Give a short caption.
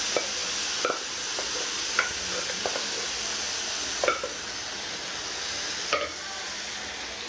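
Grated coconut frying in coconut oil in a pan sizzles steadily as cooked pumpkin and cowpeas are tipped in from a steel pot. A few sharp metallic clinks ring out at uneven intervals as the pot is scraped out over the pan.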